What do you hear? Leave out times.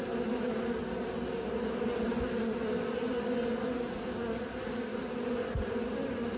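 Honeybees buzzing en masse at the hive entrance, a steady, even hum, as young bees hover and circle on orientation flights. A few soft low knocks are mixed in.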